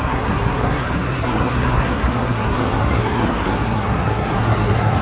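Steady low rumble of a running vehicle.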